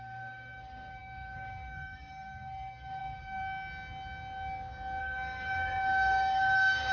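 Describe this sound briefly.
Nuclear-plant outdoor warning siren sounding a test: one steady, obnoxiously loud high tone that does not rise and fall in pitch.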